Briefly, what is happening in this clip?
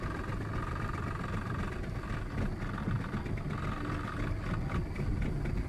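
A boat engine idling with a steady low rumble, with a few light knocks.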